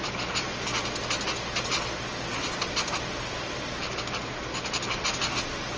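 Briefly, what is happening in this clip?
A paper blending stump (tortillon) rubbing graphite on drawing paper. It comes in short bursts of quick, scratchy back-and-forth strokes with brief pauses between them.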